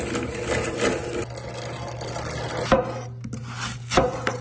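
Antique cast-iron hand-cranked apple peeler turning, its gears and blade rasping steadily as it pares the skin off an apple. About two and a half seconds in, a knife chops through the apple onto a wooden board several times. Near the end a loud sizzle starts as apple pieces hit a hot pan.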